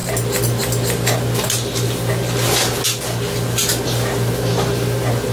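Hairdressing scissors snipping short hair: a run of crisp, irregularly spaced snips.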